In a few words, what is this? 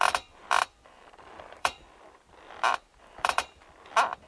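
bed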